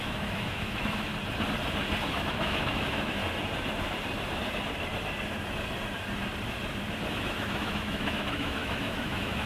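Norfolk Southern freight train rolling past, a steady rumble of wheels on the rails.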